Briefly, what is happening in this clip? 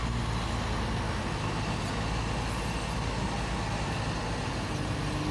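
Heavy forklift's diesel engine running steadily as the truck drives with a load on its forks.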